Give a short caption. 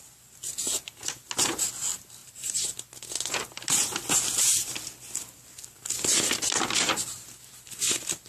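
Paper rustling and crinkling as notebook pages of drawings are turned and handled, in a series of irregular rustles with short pauses between them.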